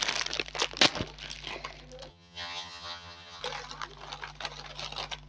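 Plastic snack packet crinkling as it is torn open, with a sharp tear a bit more than half a second in, then rustling as the snacks are shaken out onto a plate.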